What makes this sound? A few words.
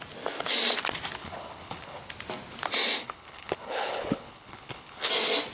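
breathing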